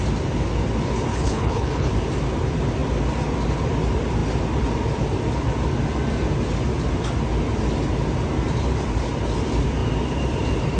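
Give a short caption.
Interior running noise of an Alstom Movia R151 metro train in motion: a steady low rumble of wheels on rail with a faint whine above it.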